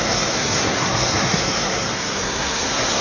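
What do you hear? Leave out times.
Flood-swollen river running high and muddy over rocks and ledges, a steady rush of white water.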